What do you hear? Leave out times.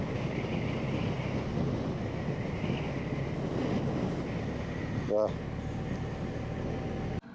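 Motorcycle engine and wind noise while riding, the engine note rising and falling with throttle and gear changes.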